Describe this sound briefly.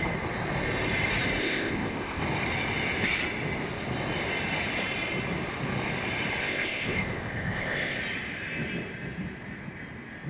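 Passenger train coaches rolling past at speed: a steady rumble of steel wheels on rail, with irregular clacks as the wheels cross rail joints.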